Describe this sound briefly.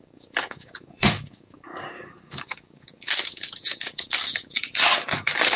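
Foil wrapper of an Upper Deck Series 2 hockey card pack torn open and crinkled by hand.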